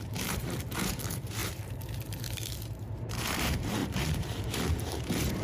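Long bread knife sawing through the crust of a baked sourdough loaf on a wooden board. The strokes repeat, with a few heavier knocks in the second half.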